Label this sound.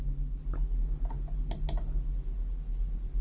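computer click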